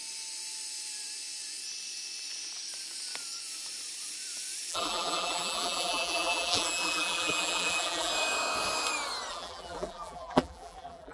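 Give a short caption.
Electric air pump inflating an air mattress.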